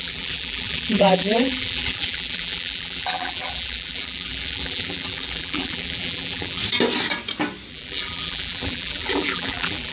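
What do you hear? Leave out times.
Green peas and julienned carrots sizzling as they fry in hot oil and tomato-chilli masala in a steel pot, with a slotted steel spoon scraping the pot now and then as they are stirred.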